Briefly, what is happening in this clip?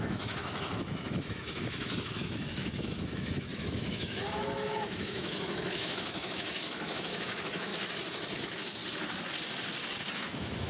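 Victorian Railways R class 4-6-4 steam locomotive R711 passing at full speed.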